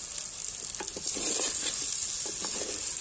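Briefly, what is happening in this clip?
Potatoes and spice paste sizzling in an oiled earthenware pot.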